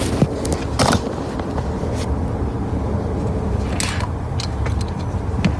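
Hand tools being handled: a few short metallic clicks and clinks, the loudest a quick double click about half a second in, over a steady low background rumble.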